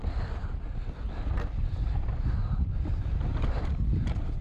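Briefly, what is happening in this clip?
Mountain bike descending a dirt singletrack fast: heavy wind buffeting on the GoPro microphone over tyre noise on dirt, with frequent clicks and knocks of the bike rattling over bumps.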